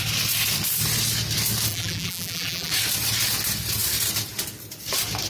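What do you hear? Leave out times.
Aluminium foil crinkling and crackling as a sheet is cut from the roll with scissors and handled, a dense run of quick crackles.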